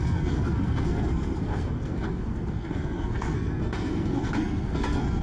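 Freight train of covered hopper cars rolling past: a steady low rumble of wheels on rail, with irregular clicks as the wheels pass over rail joints.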